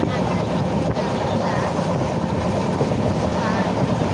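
Passenger train running steadily, heard from inside the coach: a continuous rumble of wheels and rails with wind noise.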